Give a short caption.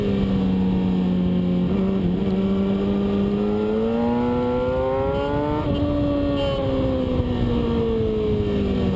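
Kawasaki ZX-10R sport bike's inline-four engine at track speed, heard from the bike itself over rushing wind. Its pitch falls off, climbs, falls and climbs again as the rider brakes for corners and accelerates out.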